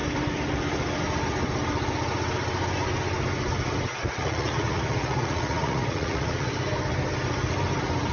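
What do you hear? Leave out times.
MTZ walk-behind tractor's engine running steadily under load while its front blade pushes wet, heavy snow, with a few brief dips in the engine note.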